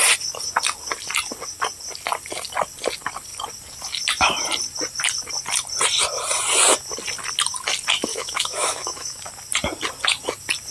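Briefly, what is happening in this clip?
Close-up eating sounds from a person eating rice with dal and pork curry by hand: wet chewing and lip smacks, and fingers squishing and mixing rice on a steel plate. These come as many short clicks, with a few longer wet bursts. A steady high-pitched whine runs behind them.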